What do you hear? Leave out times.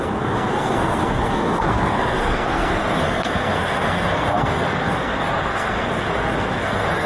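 Insects chirping high and fast in repeated pulsing bursts over a steady hiss of outdoor background noise.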